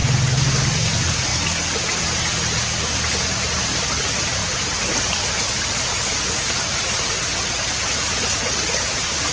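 Steady rushing noise of running water, like a stream, with no let-up.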